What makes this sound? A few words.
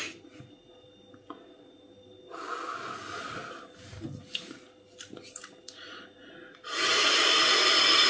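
vape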